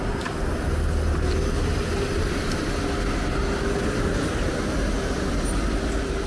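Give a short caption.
Steady low rumble of urban background noise, with a faint steady hum through most of it.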